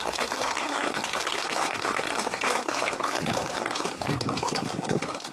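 An audience applauding: many hands clapping densely, thinning out near the end.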